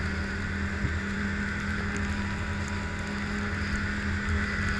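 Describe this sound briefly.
Arctic Cat ZR 500 snowmobile's two-stroke engine running under way; its pitch holds steady.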